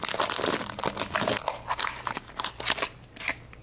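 Clear plastic blister packaging crackling and clicking as it is handled and opened by hand. A dense run of crinkles fills the first two seconds, then single clicks are scattered through the rest.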